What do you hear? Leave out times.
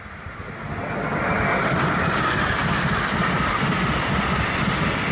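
Freight train passing close by on the rails, its wheels rumbling and clattering.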